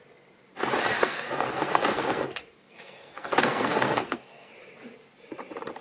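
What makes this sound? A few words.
model train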